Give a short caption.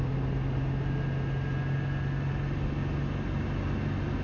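Suzuki outboard motor running steadily at speed with the boat up on plane, a constant low hum over the rush of the wake.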